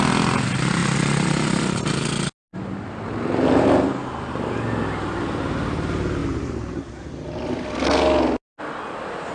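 Vehicle engines revving and accelerating past, in short cuts: a dirt bike going by, then car engines revving up hard twice. Two abrupt breaks where the cuts fall.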